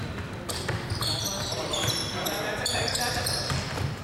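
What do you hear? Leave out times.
A basketball bouncing on a wooden indoor court during a game, with players' voices calling out, in the reverberant sound of a large sports hall.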